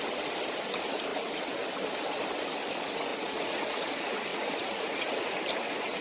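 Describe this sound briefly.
Mountain stream rushing over rocks, a steady full rushing of water, with a few brief sharp clicks scattered over it.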